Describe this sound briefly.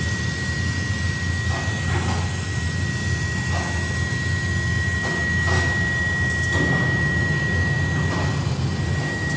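CNC laser cutting machine cutting steel sheet: a steady high whine over a hiss, with a few sharp clicks along the way.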